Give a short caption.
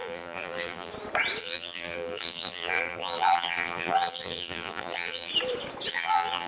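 A pen of chickens and ducks.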